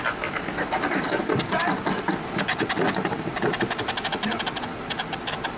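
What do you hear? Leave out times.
Stick of a cat teaser wand scraped rapidly back and forth to attract a cat.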